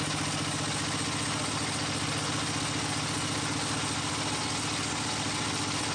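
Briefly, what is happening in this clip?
Band sawmill running steadily while sawing a teak log: a constant machine drone with a low, even hum that does not change.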